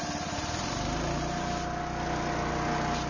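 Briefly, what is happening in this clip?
Compressed-air spray gun hissing as it sprays coating, with the trigger released for short breaks several times.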